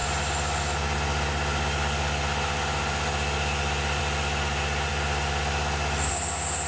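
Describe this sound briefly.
Tormach PCNC 1100 CNC mill running, its spindle turning a small cutter that mills the bore of a 4140 steel part, with a steady low hum and a high whine.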